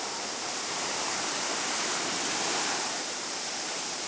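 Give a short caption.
Small sea waves breaking and washing up a beach.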